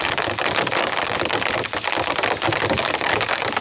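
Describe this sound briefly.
Heavy rain falling steadily: a dense, even hiss of countless drops striking the ground and foliage.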